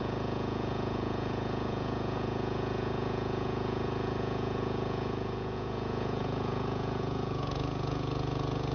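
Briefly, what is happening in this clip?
Log splitter's small engine running steadily while it powers the hydraulic ram used as a forging press.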